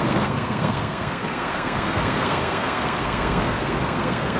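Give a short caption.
Sea waves washing and breaking against shore rocks, a steady surging rush, with wind rumbling on the microphone.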